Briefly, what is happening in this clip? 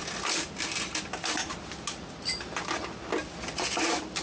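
Irregular clicks, taps and light knocks of hands working an electric unicycle's battery pack and plastic shell into place over the wheel.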